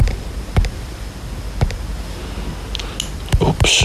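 Typing on a smartphone's touchscreen keyboard: three separate soft clicks in the first two seconds, one per key tap. A brief, louder sound comes near the end.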